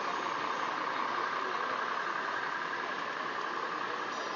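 Radio-controlled scale model Peterbilt truck driving, with a steady simulated truck engine sound.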